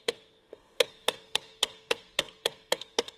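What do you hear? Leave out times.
Small hammer tapping lightly and steadily on the metal rim of a 1941 Harley-Davidson WL speedometer resting on a steel bar in a vice, rolling the lip over to hold the glass.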